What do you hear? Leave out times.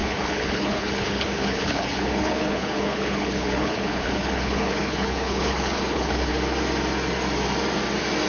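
Doosan wheeled excavator's diesel engine running steadily under load, with a few sharp knocks and clatters as the bucket scoops and dumps soil and stones.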